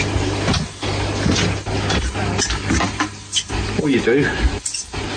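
Handling of a plastic dechlorinator filter housing and cartridge: scattered light clicks and knocks over a steady low hum, with a brief mumbled voice about four and a half seconds in.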